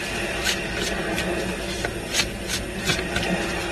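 A tarot deck being shuffled by hand: quiet rustling with a few soft card clicks at irregular moments.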